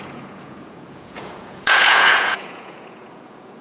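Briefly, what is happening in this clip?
Softball bat hitting pitched balls: five sharp cracks, each trailing a long echo through the large indoor hall.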